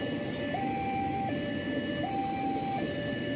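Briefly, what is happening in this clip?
A KRL commuter electric train running along the tracks with a steady low rumble.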